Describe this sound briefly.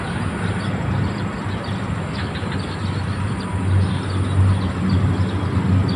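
Steady low rumble of traffic on the elevated toll road overhead.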